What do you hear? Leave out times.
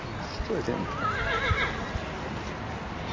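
A horse whinnying.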